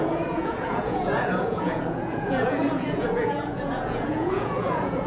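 Indistinct chatter of many people talking at once, a steady babble of voices in which no single voice stands out.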